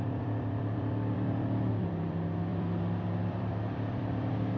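A 2020 Chevrolet Silverado Trail Boss's 5.3-litre V8 pulling hard at around 4,000 rpm under heavy acceleration, heard from inside the cab. The 10-speed automatic upshifts about two seconds in, and the engine note drops a step in pitch before pulling on.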